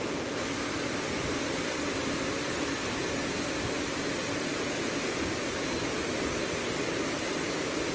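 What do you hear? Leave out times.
TopWash rollover car wash dryer blowers running, a loud, steady rush of air from the gantry's top dryer nozzle blowing over the car, with a faint high whine.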